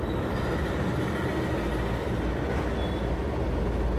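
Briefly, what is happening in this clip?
Steady low background rumble.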